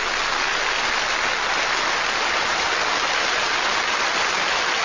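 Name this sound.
noise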